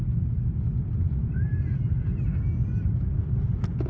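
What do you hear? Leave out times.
Cabin noise of a Korean Air Airbus A330 landing: a steady low rumble of engines and airflow.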